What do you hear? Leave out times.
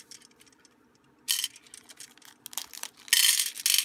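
Small round beads clattering into a small clear plastic tray in three short bursts, the last one longer, with a few light clicks in between.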